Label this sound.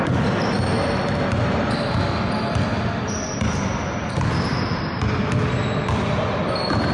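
basketball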